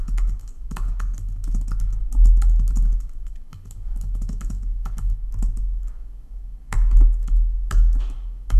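Typing on a computer keyboard: irregular runs of key clicks, sparser in the middle stretch, over a low hum.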